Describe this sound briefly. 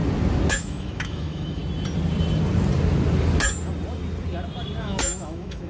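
Hand hammer striking the red-hot flattened end of a 20 mm rebar on an anvil, forging a crowbar tip.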